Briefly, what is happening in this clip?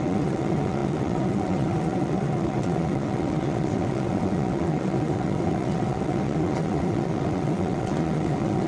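Steady cabin noise of an airliner in cruise: the even hum of the jet engines and rushing air, heaviest in the low and middle range, with a few faint steady tones above it.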